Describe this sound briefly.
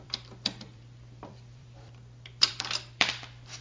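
Metal hand tools and cast-iron press parts clinking and clanking as a wrench and ratchet are handled on the press.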